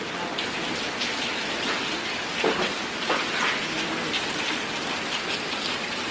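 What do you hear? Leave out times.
Heavy rain falling steadily on pavement and cars.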